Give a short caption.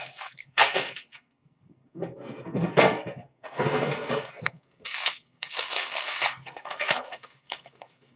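Packaging of a hockey card box and pack being torn open and handled by hand.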